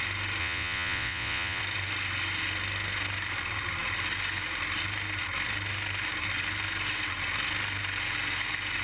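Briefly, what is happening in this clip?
Small racing kart engine heard from on board, running steadily at low speed with other karts' engines close around it.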